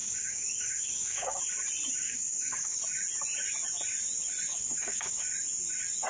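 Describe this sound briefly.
Steady, high-pitched drone of forest insects.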